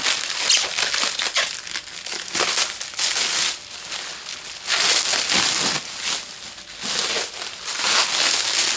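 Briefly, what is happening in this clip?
Clear plastic wrapping crinkling and rustling in irregular bursts as it is pulled and peeled off a steel tongue drum.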